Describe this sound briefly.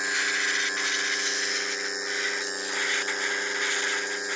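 An airbrush compressor runs with a steady hum, under the hiss of air from an airbrush as it sprays paint. The hiss swells and eases as the spraying goes on.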